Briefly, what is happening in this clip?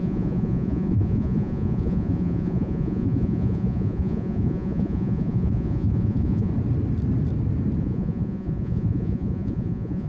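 Airbus A330-300 landing rollout heard from inside the cabin, ground spoilers up: a loud, deep rumble from the engines and the wheels on the runway.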